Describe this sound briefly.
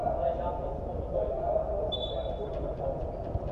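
Echoing sounds of an indoor small-sided football game in a large hall: players calling out and the occasional thud of the ball being kicked.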